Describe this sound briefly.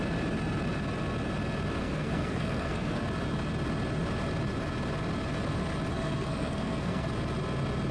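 Helicopter in steady cruising flight, heard from on board: a constant rush of rotor and engine noise with several unchanging high whining tones over it.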